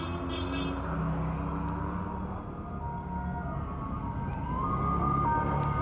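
Off-road race vehicles, a side-by-side UTV and a sand buggy, driving slowly past with engines running low. About two-thirds of the way in a high whine comes in and steps up in pitch, holding to the end.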